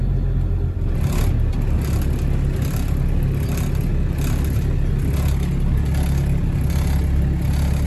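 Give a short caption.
Motor vehicle engine running with a steady low rumble while driving slowly over a rough dirt track, with some light rattling.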